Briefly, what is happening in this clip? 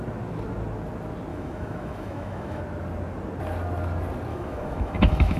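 Steady low outdoor rumble of wind and distant traffic.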